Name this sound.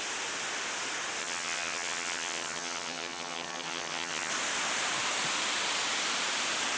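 stream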